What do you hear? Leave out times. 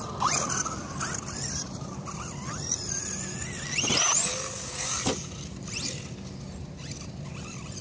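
Electric RC monster truck's motor whining in several bursts, rising in pitch as it speeds up and falling as it slows.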